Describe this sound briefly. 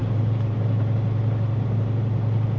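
Diesel engine of a heavily loaded dump truck running at a steady, unchanging pitch as it pulls along.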